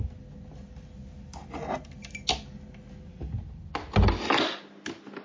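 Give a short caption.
Kitchen sounds of a coffee being made.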